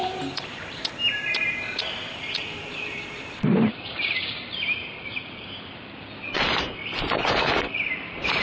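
Small birds chirping in the woods, with a single dull thud about three and a half seconds in. Near the end comes a quick run of short swishing and rustling sounds as the fight begins.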